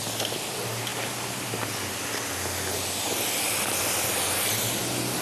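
Steady outdoor background hiss with a low hum underneath, swelling slightly in the middle.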